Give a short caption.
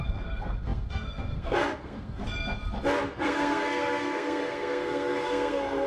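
Soo Line 1003, a 2-8-2 Mikado steam locomotive, blowing its steam whistle.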